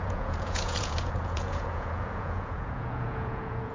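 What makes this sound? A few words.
footsteps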